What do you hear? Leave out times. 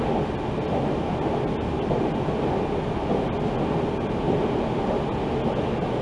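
Running noise of an electric passenger train, heard from inside the car: a steady, loud rumble of wheels on rail.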